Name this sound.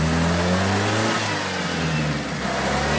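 SUV engine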